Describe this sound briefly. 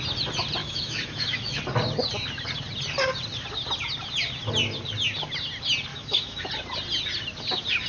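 A flock of chickens calling continuously: many short, high clucks and peeps overlapping.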